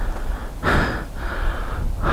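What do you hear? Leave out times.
A person breathing hard.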